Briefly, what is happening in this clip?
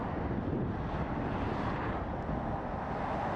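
Motorway traffic: lorries and cars passing one after another, their tyre and engine noise swelling and fading over a steady road hum.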